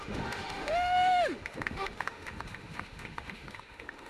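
A loud shouted whoop from a voice, rising, held for about half a second, then dropping away, as the Morris tune ends. It is followed by scattered sharp clicks over the noise of a street crowd.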